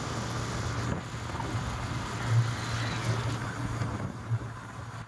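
Motorbike engine running steadily with a low hum while riding along a road, under wind and road noise on the microphone.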